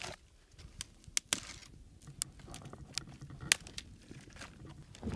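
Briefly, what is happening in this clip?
Footsteps crunching through snow.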